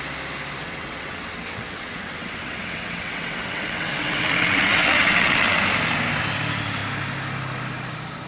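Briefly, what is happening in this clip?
Heavily loaded trucks driving past one after another, diesel engines running under load with tyre noise, loudest as each truck passes close.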